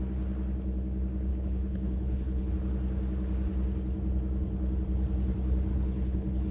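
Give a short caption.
Cruise ship's engines giving a steady low drone across the water, an even hum of several fixed low tones as the ship makes way into the harbour.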